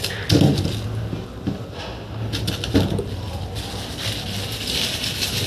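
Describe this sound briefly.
Thin plastic grocery bags rustling and crinkling as a hand rummages in a fabric shopping bag, with a few short knocks against the counter.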